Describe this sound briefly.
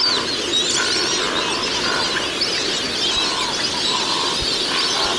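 Wild birds calling over a steady wetland background, with many short scattered calls.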